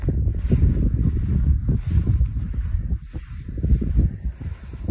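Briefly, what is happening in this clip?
Wind buffeting the microphone in uneven gusts, a low rumble that swells and fades throughout.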